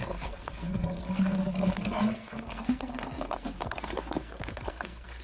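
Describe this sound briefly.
Fanta orange soda being poured from a two-litre plastic bottle into a plastic pipe sunk in sand, splashing and gurgling.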